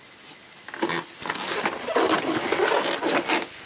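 Scraping and rustling handling noise as a Bosch Perfecta cylinder vacuum cleaner is turned over on carpet. It is a run of short scrapes and clicks starting about a second in and stopping just before the end.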